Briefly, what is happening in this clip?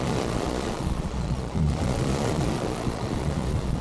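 Wind buffeting the microphone over the wash of surf on the beach.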